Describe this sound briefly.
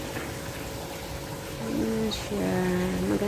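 A dove cooing in low notes.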